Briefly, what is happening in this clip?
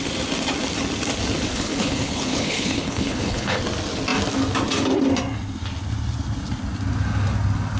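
Hamburger patties sizzling over flaring charcoal on a small kettle grill, a steady hiss broken by occasional sharp clicks and pops.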